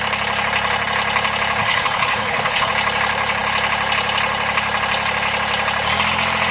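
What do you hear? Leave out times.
Kubota BX1880 sub-compact tractor's three-cylinder diesel engine running steadily.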